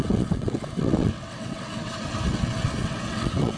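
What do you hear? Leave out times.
John Deere 8600i self-propelled forage harvester running under load while chopping maize, a continuous machine drone with a steady high whine, mixed with the JCB Fastrac tractor hauling the trailer alongside. Gusts of wind buffet the microphone throughout.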